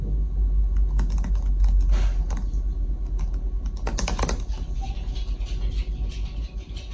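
Scattered light clicks and taps, loudest in a quick cluster about three and a half seconds in, over a steady low hum.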